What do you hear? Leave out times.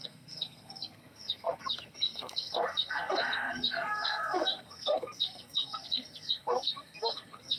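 Chickens.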